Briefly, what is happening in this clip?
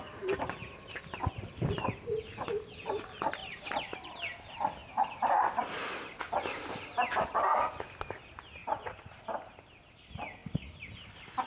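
Chickens clucking on and off throughout, a run of short calls with several louder calls spread through.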